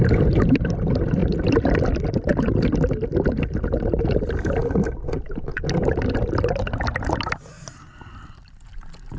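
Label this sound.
underwater bubbles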